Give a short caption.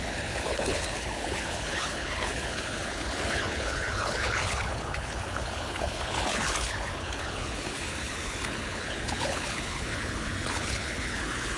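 Steady open-air hiss and low rumble, with a few brief splashes and knocks at the water's edge.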